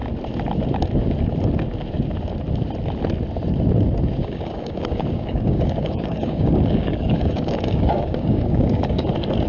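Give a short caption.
Mountain bike riding over a rough trail.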